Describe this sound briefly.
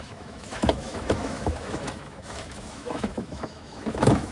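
Rustling and rubbing of custom-cut windshield and side-window sun screens being handled and pressed into place against the glass, with irregular small knocks and clicks.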